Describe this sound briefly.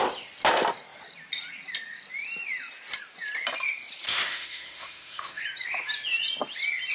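Bamboo being worked by hand for umbrella ribs.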